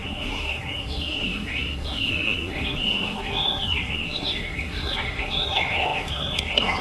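A small songbird singing faintly, a quick run of short whistled notes rising and falling in pitch, about three a second. The sound cuts off suddenly near the end.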